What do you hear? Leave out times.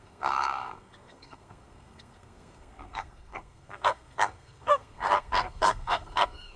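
Flamingos honking with goose-like calls.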